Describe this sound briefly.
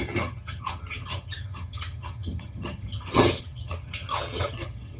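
People slurping doenjang soup from metal spoons and chewing: a series of short, sharp slurps.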